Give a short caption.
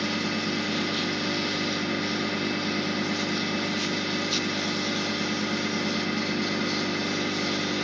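Wood lathe motor running at steady speed, with 400-grit abrasive paper hissing against a pen blank's super glue finish as it spins.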